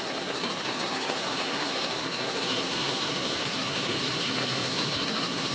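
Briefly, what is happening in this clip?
Steady drone of a small helicopter's engine and rotor heard inside the cabin in flight.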